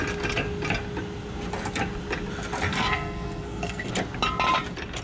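Hydraulic floor jack being pumped to lift a car, with a run of irregular mechanical clicks and knocks, then a metal jack stand clinking as it is set in place near the end.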